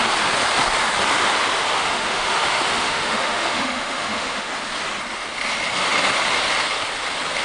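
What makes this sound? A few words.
skis on snow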